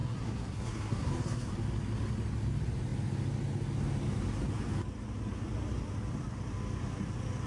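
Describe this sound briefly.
Classic car engines running as the cars drive slowly past, with a steady low rumble.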